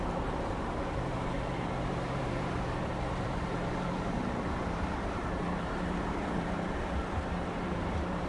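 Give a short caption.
Boat's outboard motor running steadily at trolling speed, a low hum that shifts slightly in pitch now and then, over the rush of water from the wake and wind.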